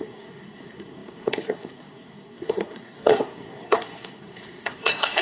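Glass mixing bowl knocking and tapping against a bread machine's metal pan as flour is poured and shaken out. Scattered light knocks, the loudest about two and a half seconds in, then a quick run of several sharp taps near the end.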